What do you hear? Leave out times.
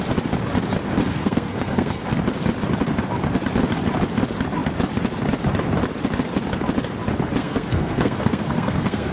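Firework fountain throwing up white sparks and red crackling stars, giving a loud, dense, unbroken crackle of many rapid small pops.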